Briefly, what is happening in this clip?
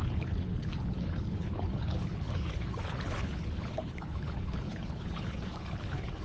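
Water gurgling and splashing against the plastic hull of a Hobie Outback kayak under way, over a steady low rumble.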